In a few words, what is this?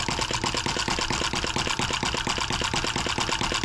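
model engine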